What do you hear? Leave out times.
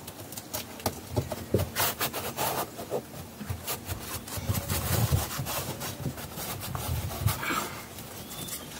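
A cork sheet being handled and pressed by hand onto a van's wall: scattered soft thumps, rubbing and rustling of the sheet.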